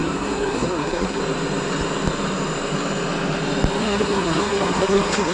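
Robot vacuum running: a steady whirring hum from its motor and brushes. A single sharp knock sounds about four seconds in.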